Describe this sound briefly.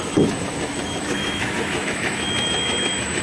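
Automatic bottle labeling machine running steadily.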